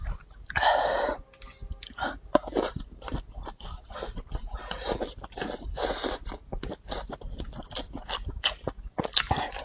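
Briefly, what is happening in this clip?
Close-miked chewing of mouthfuls of rice noodles and rice: a dense, irregular run of wet smacks and crunchy clicks.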